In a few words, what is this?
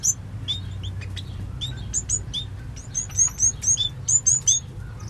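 bird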